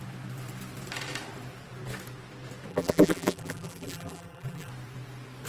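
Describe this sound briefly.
Scattered wooden knocks and taps of cabinet work.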